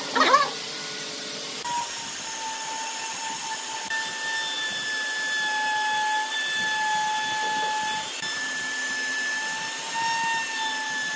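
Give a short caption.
Maktec MT362 plunge router running and cutting into a wooden slab: a steady high motor whine whose pitch sags and recovers slightly as the bit takes load.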